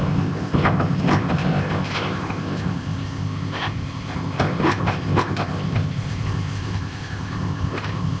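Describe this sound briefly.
Komatsu PC360 LC excavator's diesel engine running steadily during demolition work.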